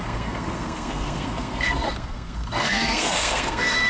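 Hobbywing XeRun XR8 ESC and G3 brushless motor in a 1/10-size RC monster truck running on a 3-cell LiPo, whining and rising in pitch as the truck accelerates hard about two and a half seconds in, then again near the end.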